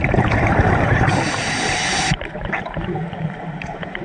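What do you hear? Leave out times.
A scuba diver breathing underwater.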